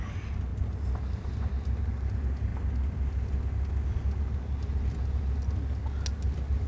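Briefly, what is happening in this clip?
Pickup truck driving, heard from the open cargo bed: a steady low engine and road rumble.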